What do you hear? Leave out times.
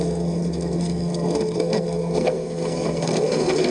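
Diesel engine of a CAT compact track loader running steadily at working speed, driving a Brontosaurus forestry mower head as it clears brush.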